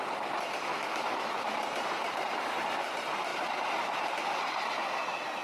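Passenger train coaches passing close by: a steady rumble of wheels on rail with a rapid run of sharp clicks as the wheels cross rail joints. The sound fades from about five seconds in as the last coach moves away.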